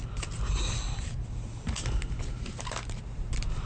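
Trading cards and a foil card pack being handled: a few short clicks and taps with faint wrapper crinkle, over a steady low hum.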